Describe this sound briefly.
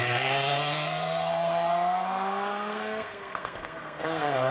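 Mazda RX-7 (FC) 13B rotary engine pulling away under acceleration.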